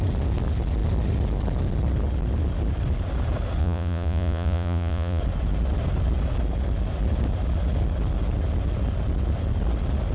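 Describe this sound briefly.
Storm wind buffeting the microphone: a steady, loud low rumble with an irregular flutter.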